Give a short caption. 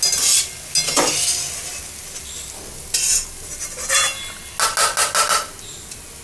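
A spoon scraping and clinking against a ceramic plate while stirring and spreading crisp fried onions, in scattered short strokes.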